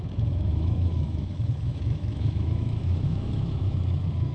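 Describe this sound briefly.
An engine running steadily at a constant speed.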